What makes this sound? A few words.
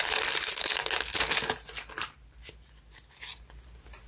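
plastic packet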